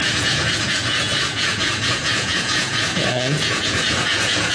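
Two-month-old American Bully puppies panting with fast, even breaths. A short vocal sound falls in pitch a little over three seconds in.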